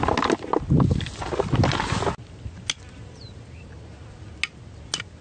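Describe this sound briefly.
A plastic basin being tipped and handled.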